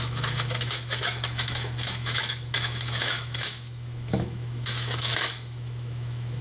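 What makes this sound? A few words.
metal parts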